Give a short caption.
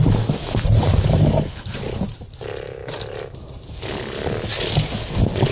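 A few light knocks as snow is tipped from a plastic toy loader bucket into a metal toy dump truck.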